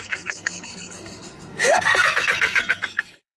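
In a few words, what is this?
laughter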